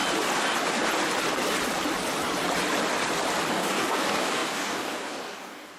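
Ocean surf, waves washing onto a shore, swelling twice and then fading out near the end.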